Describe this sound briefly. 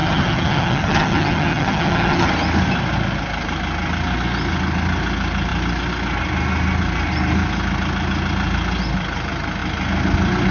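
Turbocharged Kubota tractor's diesel engine running steadily under load as it pulls a disc plough through sandy soil.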